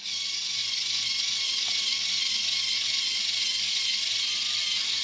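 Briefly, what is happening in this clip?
Small geared electric motor of an RC-submarine depth-stabiliser rig, running with a steady whine and low hum.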